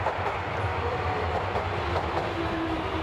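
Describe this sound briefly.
Keio Inokashira Line electric train running on the track, wheels clicking over the rail joints.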